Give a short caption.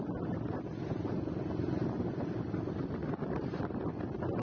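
Wind buffeting the microphone over a steady low rumble, without letting up.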